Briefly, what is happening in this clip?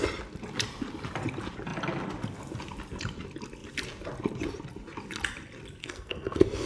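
Close-miked eating of kimchi stew: wet chewing and slurping of the broth, with louder bursts now and then.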